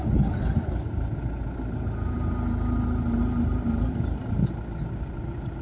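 Paddy combine harvester running steadily as it cuts standing rice, a steady low engine drone with a thin whine above it. Wind buffets the microphone in the first half second.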